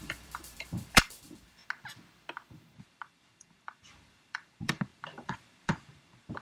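Sparse, irregular sharp clicks and ticks over a faint hiss, with one louder click about a second in and a small cluster of clicks around four and a half seconds in.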